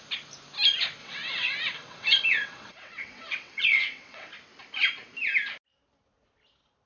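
African glossy starling calling: a series of loud, sharp down-slurred whistles and chirps, with a quick chattering run about one and a half seconds in. The calls cut off suddenly about three quarters of the way through.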